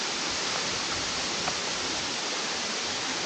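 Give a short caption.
Waterfall rushing: a steady, even roar of falling water that does not change over the whole stretch.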